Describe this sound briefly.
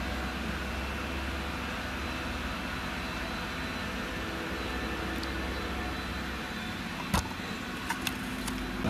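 Claas Jaguar 970 forage harvester's MAN V8 engine running under load while it chops maize, with a tractor running alongside.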